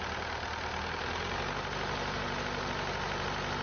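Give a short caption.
Tractor engine running steadily.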